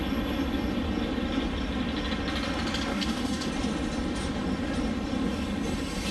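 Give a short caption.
HO-scale model freight train running steadily past, its wheels rolling on the track.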